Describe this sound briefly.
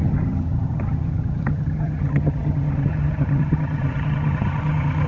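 Skid-steer loader's engine running steadily.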